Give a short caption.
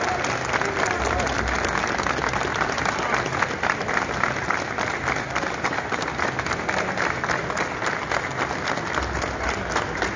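A crowd applauding: many hands clapping continuously, with voices mixed in.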